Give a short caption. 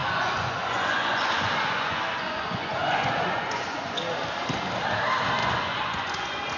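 Volleyball being struck and bouncing on the court in a large sports hall.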